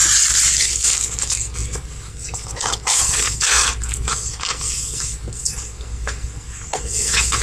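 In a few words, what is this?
food packaging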